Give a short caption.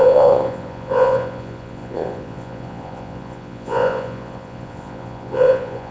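A dog barking and whining.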